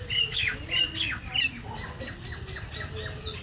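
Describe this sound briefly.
Birds calling.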